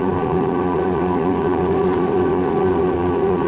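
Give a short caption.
Universal testing machine's crosshead drive motor running steadily as it raises the upper wedge grip.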